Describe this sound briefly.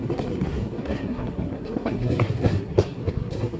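Rajdhani Express LHB coach wheels rolling at low speed, a steady rumble with frequent irregular clicks and clacks as the wheels cross rail joints and points, heard through an open coach door.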